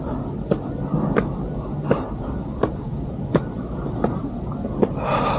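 Footsteps at an even walking pace, about one and a half steps a second, each a sharp click, with a short hiss near the end.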